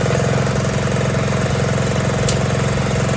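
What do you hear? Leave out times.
1972 John Deere 110 garden tractor's single-cylinder engine running steadily while the tractor is driven.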